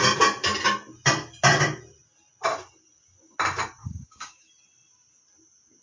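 Metal cookware and utensils clanking in a kitchen: a quick run of clanks over about two seconds, then a few single knocks about two and a half and three and a half seconds in.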